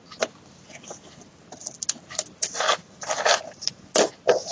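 Hands handling a small lace-trimmed craft box and taking off its lid: faint scattered clicks and rustles that start a couple of seconds in, with one sharper click a little after four seconds.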